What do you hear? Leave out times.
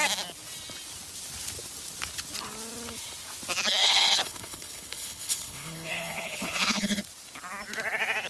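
Zwartbles lambs bleating, about half a dozen quavering calls from different animals as the flock crowds in close.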